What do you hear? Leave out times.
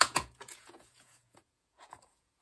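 Clear plastic binder pocket pages crinkling as photocards are handled.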